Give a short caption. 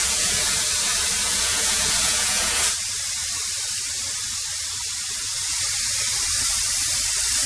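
A 13-inch benchtop thickness planer running and planing semi-rough lumber to thickness, a steady hissing machine noise.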